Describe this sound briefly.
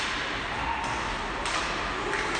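Ice hockey rink ambience: skates scraping and hissing on the ice during play.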